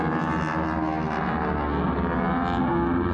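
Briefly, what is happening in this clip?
North American AT-6 Texans' Pratt & Whitney R-1340 radial engines and propellers droning loudly in formation flight, the engine note sliding up and down in pitch as the planes pass.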